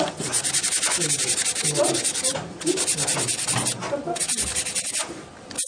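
Bamboo taketombo blade being sanded on a sanding pad: rapid back-and-forth strokes give a dry, rasping scrape in runs of a second or two, with brief pauses between them. The sanding smooths the mended blade.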